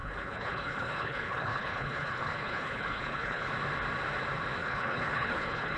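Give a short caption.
A motorcycle under way.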